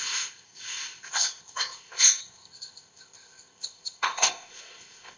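Plastic packet crinkling and rustling as icing sugar is shaken out of it over a steel bowl, with a string of short sharp crackles and light clinks.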